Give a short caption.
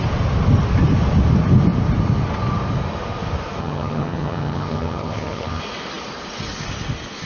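Freight train of goods wagons passing on the track, wheels running on the rails with a steady rumble.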